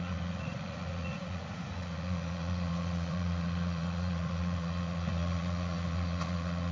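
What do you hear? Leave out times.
Diesel engine of a tracked rice combine harvester running steadily under load as it harvests through soft, muddy paddy ground.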